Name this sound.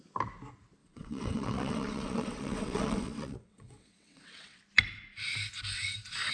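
sharpening stone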